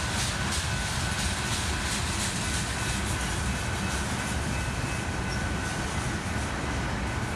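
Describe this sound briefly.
Freight cars of a mixed freight train rolling past: a steady heavy rumble of steel wheels on rail with rapid clicking as the wheels cross rail joints, and a faint high wheel squeal.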